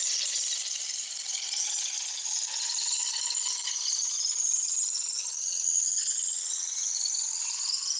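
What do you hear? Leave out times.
A Veritas 3/8-inch dowel maker shaving a square chinaberry blank as it spins on a wood lathe, with a loud, high-pitched squeal. Several whistling tones climb steadily in pitch as the cut advances along the blank.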